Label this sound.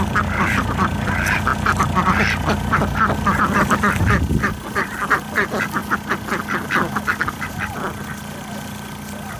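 duck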